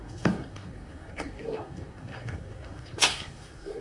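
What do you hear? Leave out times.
Close-up mouth sounds of fufu with garden egg soup being eaten by hand: scattered wet smacks and clicks of lips and chewing.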